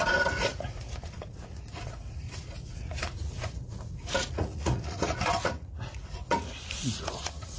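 Irregular metal clanks, knocks and scrapes as a cast intake manifold is jostled and worked into place against the exhaust manifold and head of a Ford 300 (4.9 L) inline-six, with a steady low rumble underneath.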